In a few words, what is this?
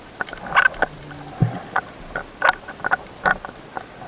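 underwater clicks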